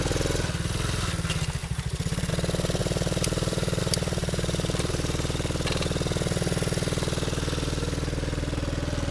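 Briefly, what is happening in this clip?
Small youth ATV engine running steadily while riding along a paved road.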